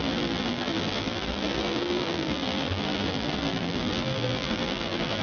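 Diesel engine of a Bobcat telehandler running steadily as the machine pushes manure with its front bucket.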